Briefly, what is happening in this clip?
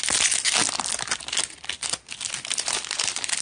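Trading cards handled and flicked through by hand: a run of quick crinkly rustles and card-on-card snaps.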